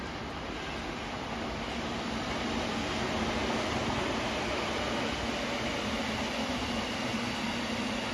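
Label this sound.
train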